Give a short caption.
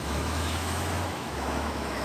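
A six-wheeled trial truck's engine revving hard under load as the truck climbs and crawls over a steep muddy slope.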